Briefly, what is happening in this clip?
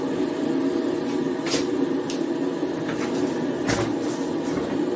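Vacuum cleaner running, its hose nozzle sucking latex gloves off a laminate floor.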